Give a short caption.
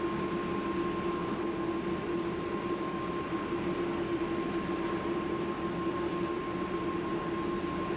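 Boeing 747-8 airliner's steady jet whine and hum at pushback, several steady tones over a rushing noise.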